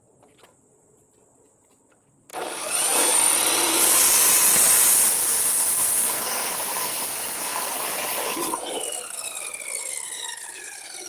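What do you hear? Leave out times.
Knocks and clicks of tools being handled.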